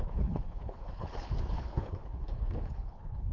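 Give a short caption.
Wind buffeting the microphone as a steady low rumble.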